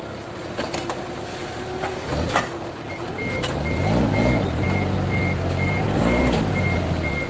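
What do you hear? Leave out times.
Forklift engine running and revving up and down in long swells as the hydraulic levers of the paper roll clamp are worked.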